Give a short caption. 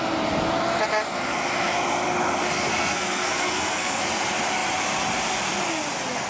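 Diesel engine of a road train prime mover hauling multiple loaded trailers, pulling away and passing close by under load, with a rising hiss of tyres and air as it nears.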